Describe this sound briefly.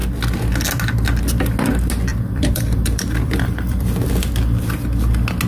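Small clicks, taps and scrapes of a refrigerator compressor's tight cover being pried and worked off by hand.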